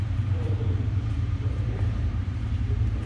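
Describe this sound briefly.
A steady low rumble.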